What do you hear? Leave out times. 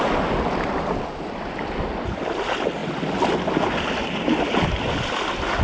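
Small waves washing in the shallow surf of a beach.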